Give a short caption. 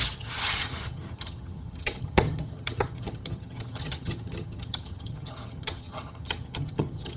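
Small irregular clicks and taps of a Phillips screwdriver working the hinge screws out of a laptop's hinges.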